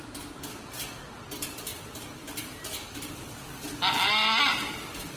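A South American parrot gives one loud call of about half a second, a little past three and a half seconds in.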